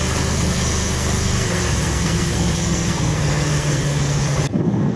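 Outboard motor on an aluminum fishing boat running at speed, with wind and water rushing past the hull over a steady low engine hum. Near the end the rushing hiss cuts off suddenly, leaving the lower engine sound.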